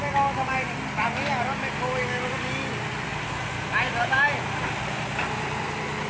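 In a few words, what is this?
truck engine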